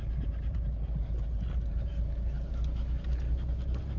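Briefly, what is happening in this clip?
A dog panting steadily close by, over the low, steady rumble of a car rolling slowly across a bumpy grass track, heard from inside the cabin.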